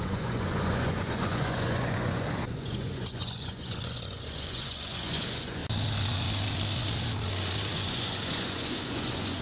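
Diesel engines of tractors and a backhoe loader running as they wade through a shallow river, with water churning and splashing around the wheels. Clips are edited together, so the sound changes abruptly about five and a half seconds in.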